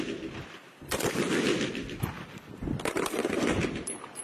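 Small-arms gunshots during live-fire training: a single shot about a second in, then a quick cluster of shots near three seconds. Each shot is trailed by a short echo.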